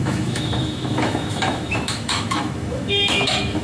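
Plastic clicks and knocks from the casing and scanner unit of a partly disassembled Canon G3020 inkjet printer being lifted and handled, with a brief high squeak and a couple of sharper clicks a little past three seconds in.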